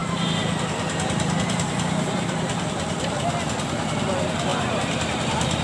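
Indistinct crowd chatter mixed with a motorcycle engine idling; a vehicle horn's two-note tone cuts off in the first half-second.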